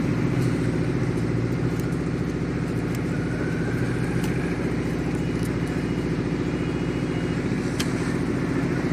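A steady, low mechanical hum like a running motor or engine, unchanging throughout, with a few faint clicks over it.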